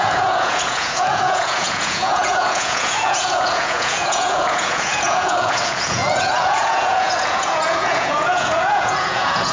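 A basketball dribbled on a hardwood gym floor, its bounces heard under the continuous voices of spectators.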